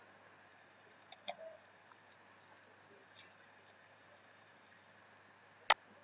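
Computer mouse clicks against a near-silent background: two soft clicks about a second in and one sharp click near the end.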